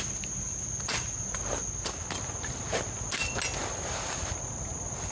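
Steady high-pitched drone of insects, with a few sharp snaps and footsteps on a twig-strewn forest floor, the loudest pair about three and a half seconds in.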